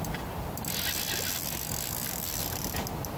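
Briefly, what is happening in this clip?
Fixed-spool fishing reel being wound in several short spells, its gears ticking and clicking, as a hooked fish is played on a bent rod. Faint throughout, over a low steady rumble.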